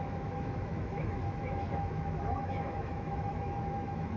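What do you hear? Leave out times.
Siemens C651 MRT train heard from inside the car: a steady rumble with faint motor tones that slowly rise in pitch as the train picks up speed.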